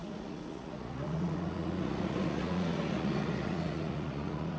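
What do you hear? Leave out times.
Piranha 5 eight-wheeled armoured personnel carrier's diesel engine running as it drives away.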